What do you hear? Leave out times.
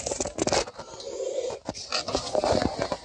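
Caulk gun being squeezed along the seams of a galvanized sheet-metal filter boot, with scrapes and knocks of the gun and gloved hand against the sheet metal. The sounds come in irregular bursts.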